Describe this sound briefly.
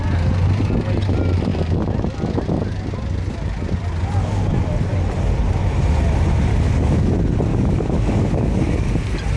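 Classic car engines running at low speed as the cars roll slowly past one after another, with a crowd talking around them.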